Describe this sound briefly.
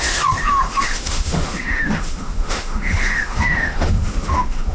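Poultry clucking and chirping in short calls scattered through.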